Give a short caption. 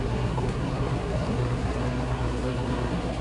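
Rheem Value heat pump outdoor units running in heat mode: a steady electrical hum from the compressor under the whoosh of the condenser fan.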